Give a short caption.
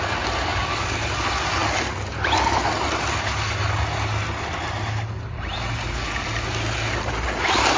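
Traxxas Slash 4x4 RC short-course truck on a 2S LiPo being driven hard on loose gravel: its electric motor and geared drivetrain whine in surges with the throttle while the tyres scrabble and spray grit. It goes in several loud bursts with short lulls between them.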